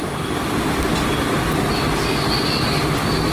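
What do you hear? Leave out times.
Steady low-pitched background rumble.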